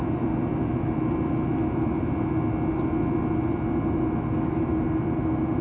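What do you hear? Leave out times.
Cabin noise of a Boeing 737-800 in flight: the steady drone and airflow rush of its CFM56-7B turbofan engines, with a steady hum tone running through it.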